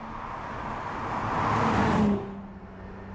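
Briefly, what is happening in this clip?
2018 Audi SQ5's turbocharged V6 engine in several drive-by passes, each swelling as the SUV approaches and dropping in pitch as it goes past.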